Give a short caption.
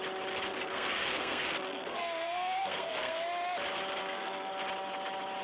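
Yamaha Jog RR scooter's two-stroke engine, tuned with a Hebo Manston kit, held at high steady revs under way.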